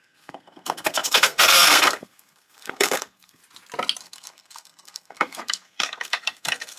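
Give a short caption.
A cordless drill running in five short bursts, driving screws to fix a plywood rack to the wall, with light clicks and clatter of handled tools and fixings between the bursts.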